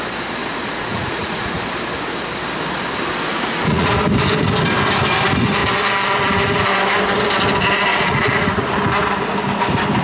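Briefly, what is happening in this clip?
A San Francisco cable car passing close, clattering and rattling on its rails over a steady hum.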